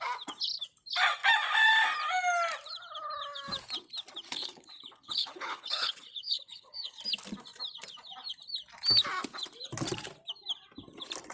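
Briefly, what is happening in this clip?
A box of White Leghorn chicks peeping continuously.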